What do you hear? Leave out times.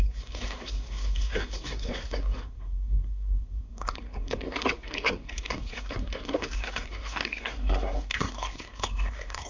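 Close-miked biting and chewing of a cheese-sauce-dipped double cheeseburger: crunchy bites and moist chewing sounds.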